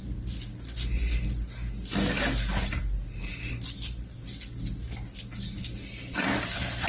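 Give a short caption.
Spoon scooping crumbly ground beef and potato filling and dropping it onto batter in a round metal pan: scattered soft clicks and scrapes.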